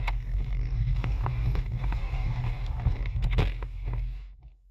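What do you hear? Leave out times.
Bicycle rolling fast down a rough dirt road: wind rumbling on the handlebar-mounted camera's microphone over tyre noise on the dirt, with frequent rattles and knocks from the bumps.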